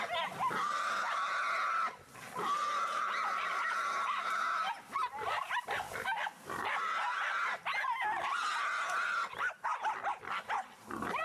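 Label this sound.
wild boar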